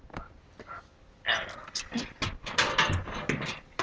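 A person's soft, breathy vocal sounds close to the microphone, in short irregular bursts through the second half, after a few faint clicks.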